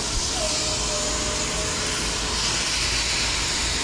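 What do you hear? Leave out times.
Burger patties sizzling steadily on a hot griddle.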